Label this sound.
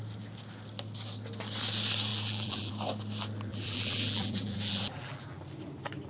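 tape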